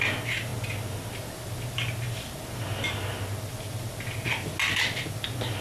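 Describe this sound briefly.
Light clicks and short scrapes of metal calipers being slid and closed on the wall of a small 3D-printed test cube.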